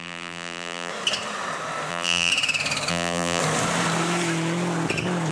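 Subaru Impreza rally car arriving flat out on a gravel stage, its engine running hard over a rising hiss of tyres scrabbling on loose gravel. The engine note drops in pitch about five seconds in as the car goes by.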